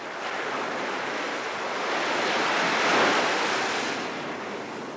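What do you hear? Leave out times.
An ocean wave washing up over a sandy beach.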